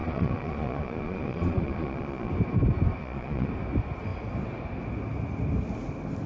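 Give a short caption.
Long Island Rail Road electric train pulling away from an underground platform into the tunnel: a steady rumble of wheels on rail with a high steady whine that fades in and out.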